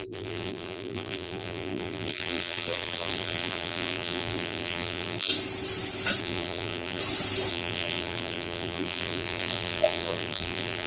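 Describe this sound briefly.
Shredded cabbage and carrot sizzling in a large frying pan over a gas burner, with a metal spatula clicking and scraping against the pan as the vegetables are stir-fried.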